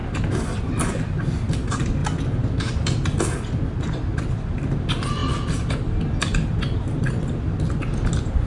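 Close-up chewing, sucking and wet mouth smacks from eating whole cooked shrimp, with many short clicks and a brief slurp about five seconds in, over a steady low hum.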